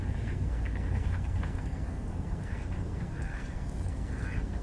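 Ducks calling on a lake: a run of short calls about half a second in, then three more spaced out through the middle, over a steady low rumble.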